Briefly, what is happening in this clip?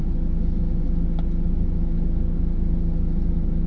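An engine running steadily at constant speed.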